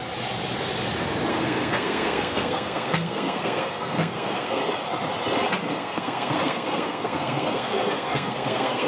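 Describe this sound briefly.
JR Freight EF210 electric locomotive hauling a container freight train close past.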